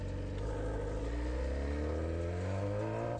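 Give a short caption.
A BMW S1000RR's inline-four with an aftermarket exhaust, very loud, accelerating hard: the revs climb and drop back at each upshift.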